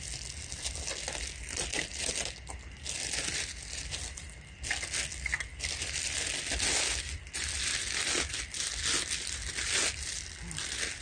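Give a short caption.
Plastic packaging crinkling and rustling as it is unwrapped and handled.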